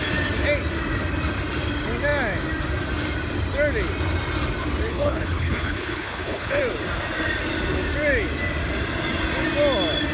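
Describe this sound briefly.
Norfolk Southern double-stack intermodal freight train rolling steadily past: a constant low rumble of steel wheels on rail.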